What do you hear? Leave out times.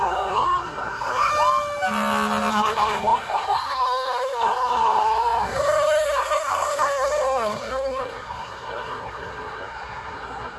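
Several emergency-vehicle sirens sounding at once from passing fire apparatus.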